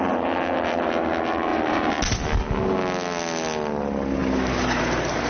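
A propeller aircraft passes overhead, its engine note falling steadily in pitch as it goes by. About two seconds in, a pyrotechnic fireball explosion goes off with one sharp boom, followed by a low rumble.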